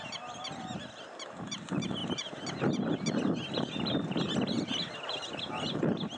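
Wild birds calling in many short, quick high chirps throughout, over an uneven low rumble that swells in pulses from about one and a half seconds in.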